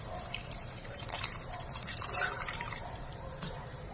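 A stream of water poured into a cast iron pot of hot sauce, splashing into the liquid; the pour eases off near the end.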